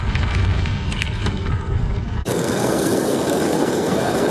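Steady rushing noise of a bicycle ride on a crushed limestone trail: wind on the microphone and tyres rolling over the gravel. About halfway through, the noise switches abruptly from a low rumble to a higher hiss.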